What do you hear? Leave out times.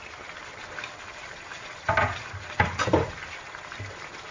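Low steady sizzle from a frying pan of ossobuco and diced onion.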